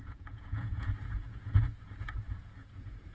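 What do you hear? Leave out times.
Skis turning down steep snow.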